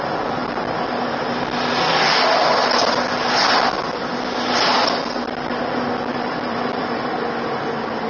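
Steady engine and road noise inside a moving car's cabin, with three brief whooshes of oncoming vehicles passing close by, about two, three, and four and a half seconds in.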